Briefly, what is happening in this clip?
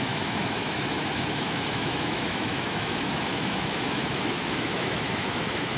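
Steady rush of a rocky mountain stream, where two small waterfalls pour into a pool and join as rapids.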